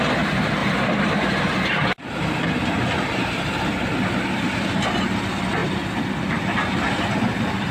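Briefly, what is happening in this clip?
Kobelco hydraulic excavator's diesel engine running under load as it digs and loads rock and mud, with repeated clattering of stones dropping into a steel dump-truck bed.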